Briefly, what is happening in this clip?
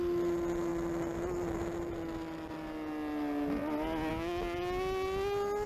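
Superbike engine running hard at high revs, about 10,000–11,700 rpm, heard on board with wind rush. The pitch holds mostly steady.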